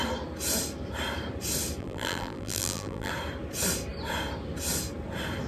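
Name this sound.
breathing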